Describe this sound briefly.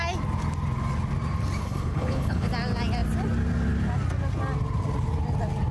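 Steady engine and road rumble of a moving vehicle heard from inside its canopy-covered back.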